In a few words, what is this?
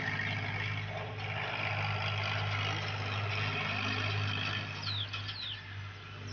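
bird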